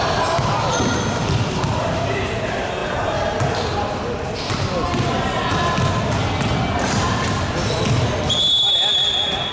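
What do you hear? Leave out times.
Basketballs bouncing on a gym court amid many people's voices chattering.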